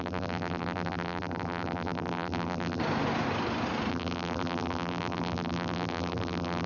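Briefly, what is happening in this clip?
Road traffic on a busy city street.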